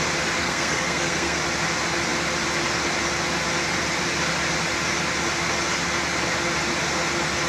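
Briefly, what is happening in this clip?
Borewell drilling rig and its air compressor running.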